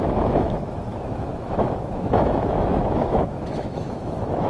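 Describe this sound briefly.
Wind buffeting the microphone: a loud, uneven rumbling rush that rises and falls.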